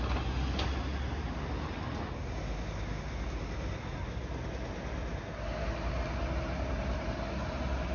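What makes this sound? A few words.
traffic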